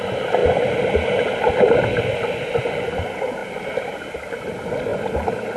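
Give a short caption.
Muffled underwater ambience recorded with the camera submerged: a steady hum of water noise with scattered small clicks and sloshes.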